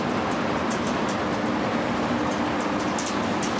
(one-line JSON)
{"title": "Berlin, Akademie der Künste, Hanseatenweg, Aircondition outside", "date": "2012-02-18 15:17:00", "description": "Akademie der Künste; aircondition", "latitude": "52.52", "longitude": "13.35", "altitude": "38", "timezone": "Europe/Berlin"}